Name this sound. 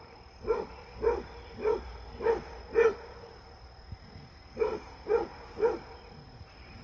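dog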